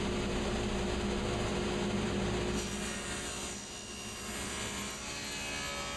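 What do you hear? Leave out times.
Table saw motor spinning up and running.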